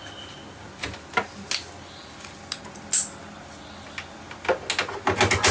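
Scattered clicks and knocks of audio cable plugs being handled and pushed into the jack sockets of a Phaselab Live 12 mixer, with a quick flurry of them near the end.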